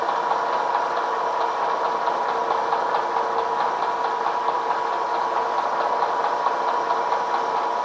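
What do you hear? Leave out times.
Bridgeport-type vertical milling machine running.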